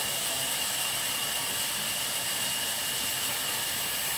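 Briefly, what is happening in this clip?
Sawmill band saw running steadily, a continuous hiss with a high whine held on one pitch.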